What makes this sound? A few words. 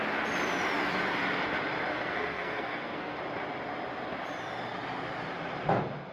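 silage baler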